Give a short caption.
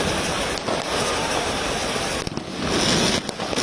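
Fireworks on a burning Ravana effigy going off: spark fountains rush continuously.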